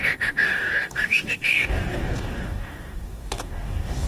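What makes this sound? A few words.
breathing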